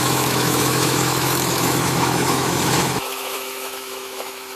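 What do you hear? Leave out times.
Mahindra Yuvo tractor's diesel engine working under load while pulling a rotavator through dry soil, the engine note joined by the hiss and clatter of the tilling.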